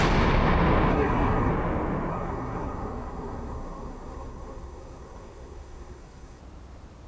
Pivovarská, Plasy, Czechia - walking in the corridor and in the chapel
visit to Plasy Monastery